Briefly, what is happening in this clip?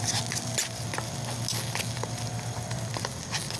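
Ground beef sizzling in a small frying pan over a wood-burning camp stove, with frequent sharp pops and crackles. A metal utensil stirs the meat at times.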